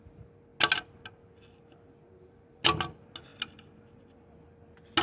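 Three sharp metal clicks about two seconds apart, each followed by a few lighter ticks, as the locking tabs of the washer on the fan pulley's nut are worked up.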